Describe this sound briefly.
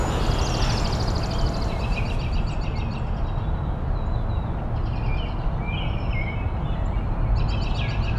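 Evening outdoor ambience: a steady low rumble, with small birds chirping and trilling in short, repeated bursts.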